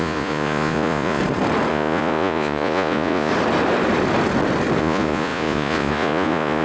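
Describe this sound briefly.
Racing go-kart at speed, heard from its onboard camera: the kart's engine running under load, largely buried in heavy wind noise on the microphone.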